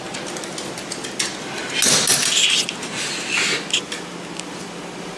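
Metal pet gate clanking open, with one loud clank about one and a half seconds in and a quick run of smaller rattles and clicks after it. Light clicks follow from a dog's claws on a tile floor.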